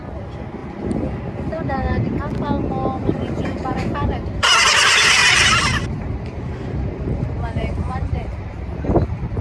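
Low steady rumble of a small river ferry under way, with wind and faint voices in the background. About four and a half seconds in, a loud hiss lasts about a second and a half.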